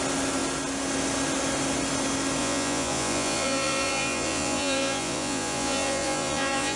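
Router running in a router table with a flush trim bit, with dust extraction on the fence. From about three seconds in, a plywood part is pushed past the bit to trim off its holding tabs, and the tone of the machine changes as the bit cuts.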